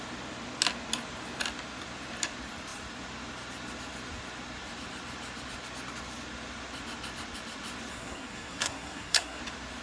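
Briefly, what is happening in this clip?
Soft scratching of a 6B graphite pencil shading on sketchbook paper over a steady background hum.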